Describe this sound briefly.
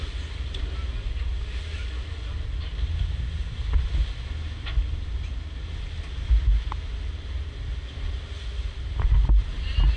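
Wind buffeting the microphone over the rushing hiss of a catamaran's foaming wake in rough, wind-whipped sea: a steady low rumble with a hissing wash.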